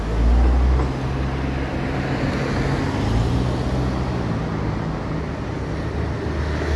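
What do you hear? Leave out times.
Road traffic: a motor vehicle's engine running close by, its low hum stepping in pitch.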